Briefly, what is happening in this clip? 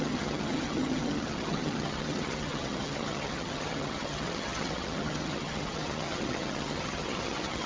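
Steady rain with low rolls of distant thunder.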